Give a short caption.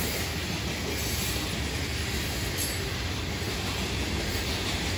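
Hopper cars of a Florida East Coast Railway rock train rolling past: a steady rumble of steel wheels on rail, with occasional clicks of wheels over rail joints and faint intermittent wheel squeal.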